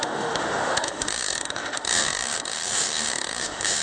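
Fixed-spool spinning reel working, a fast run of mechanical clicking and gear noise, over the rush of river water.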